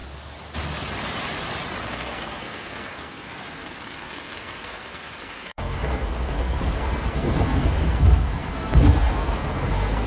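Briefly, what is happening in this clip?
Heavy rain and floodwater with a deep rumble on the microphone, in three separate recordings.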